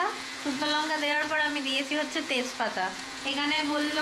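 Oil sizzling in a frying pan on a stove, under a woman talking in short phrases, her voice the louder of the two.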